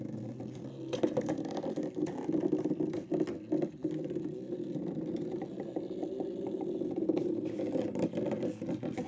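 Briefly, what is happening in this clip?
Battery-powered toy mouse (Petio Crazy Mouse) whirring as its small motor drives it about, rattling and scraping against a cardboard box and wooden floor.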